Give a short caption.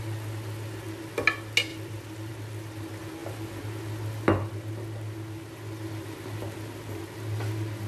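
Shrimp and vegetables cooking in a covered wok, a faint steady sizzle under a steady low hum.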